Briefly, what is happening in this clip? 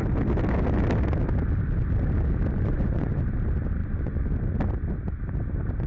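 Rushing airflow buffeting the microphone of a wing-mounted action camera on a hang glider in flight.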